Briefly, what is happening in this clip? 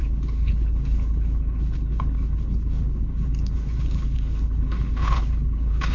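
Steady low hum of a car idling with the air conditioning running, with the rustle of a paper fry carton being handled and some chewing over it.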